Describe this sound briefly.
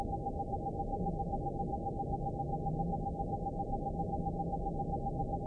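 A steady pure tone at one pitch, over a low hum that slowly wavers up and down in pitch and a rumbling noise. The sound is muffled, with no high sounds at all.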